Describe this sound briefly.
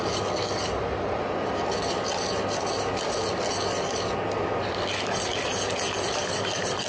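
A metal utensil scraping and stirring against the bottom of a metal pot of frothy pomegranate juice, in four long stretches with short pauses between them. A steady background hiss runs underneath.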